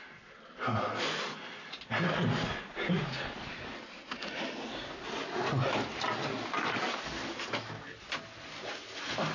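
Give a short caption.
Irregular knocks, scrapes and shuffles of people clambering down a narrow concrete bunker shaft: shoes and hands on concrete, grit and iron rungs, with scattered sharp clicks, sounding close and boxed-in.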